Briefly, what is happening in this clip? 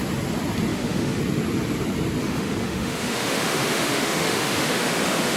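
Steady rush of flowing stream water.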